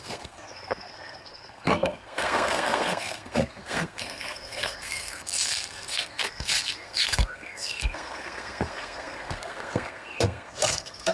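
Hatchet chopping into and splitting green wooden poles: a series of sharp knocks and cracks, with a longer rough splitting noise about two and a half seconds in. A bird trills repeatedly in the background.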